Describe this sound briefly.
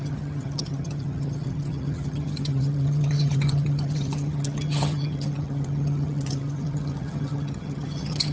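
Raccoon eating whipped cream from a plate: soft smacking and licking with scattered light clicks, over a low steady hum.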